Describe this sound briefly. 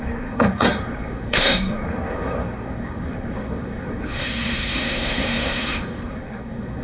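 Wooden spatula stirring water with a whole chicken and potato slices in a steel pressure cooker pot: liquid sloshing, with scattered knocks of the spatula against the pot.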